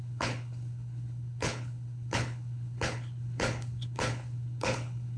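Seven short, sharp clicks or snaps, unevenly spaced about half a second to a second apart, over a low steady hum.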